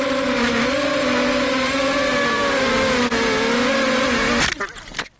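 Small RC drone's electric motors and propellers whining steadily as heard from its onboard camera, the pitch wavering up and down with throttle. About four and a half seconds in it crashes into grass with a few sharp knocks and scrapes and the motors cut out. A thin high tone is left near the end.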